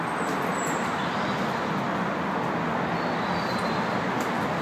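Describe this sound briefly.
Steady, even rush of motorway traffic on the M40.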